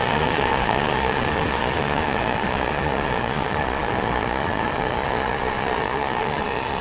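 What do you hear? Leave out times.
Container freight train passing close by.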